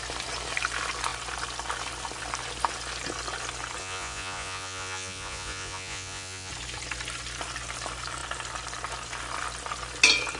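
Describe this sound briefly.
Lamb chops frying in hot oil in a pot: a steady sizzle and crackle as the meat is seared to a crust.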